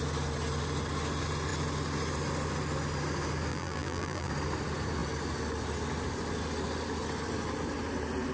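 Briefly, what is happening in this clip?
Heavy diesel engines of earthmoving machinery, a bulldozer and dump trucks, running steadily with a low, even drone.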